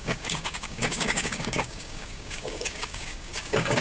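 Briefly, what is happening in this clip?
3D-printed plastic crossbow magazine parts handled and set down on a wooden workbench: scattered clicks and knocks.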